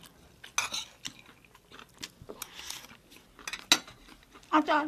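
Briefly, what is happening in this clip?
Metal spoons clinking and scraping against plates and bowls during a meal, in many quick, irregular clicks.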